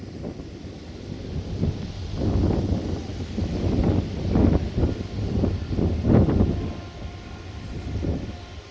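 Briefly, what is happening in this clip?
Bombardier Traxx electric locomotive hauling a passenger train into the station.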